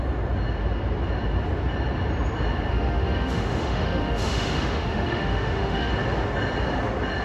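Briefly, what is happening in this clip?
Amtrak Acela passenger train approaching along a station platform.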